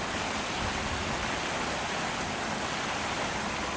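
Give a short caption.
Steady outdoor background hiss with faint, indistinct human voices mixed in; no sound from the chimpanzees stands out.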